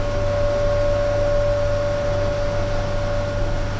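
A hand-held five-metal singing bowl ringing with one clear, steady high tone that thins out near the end, over a low steady hum.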